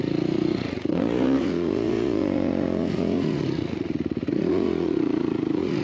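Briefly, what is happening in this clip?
Supermoto motorcycle engine heard from on board, revving up and dropping back again and again as it rides through a run of curves.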